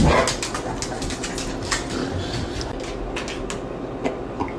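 A dog gives one short vocal protest with a falling pitch, a sassy grumble-bark at being told no more treats. Faint clicks follow.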